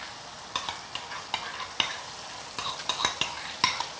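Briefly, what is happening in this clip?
Diced bacon and onion frying in a stainless steel pan.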